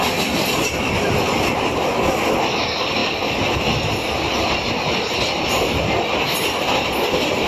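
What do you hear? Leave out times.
Janmabhoomi Express passenger train running over a steel truss rail bridge, heard from inside the moving coach: a steady rumble of the wheels on the bridge rails.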